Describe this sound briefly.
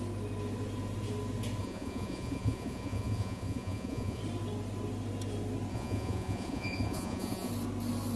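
Steady low electrical hum of a Cornley K-Lite 3 electrolyte analyzer running.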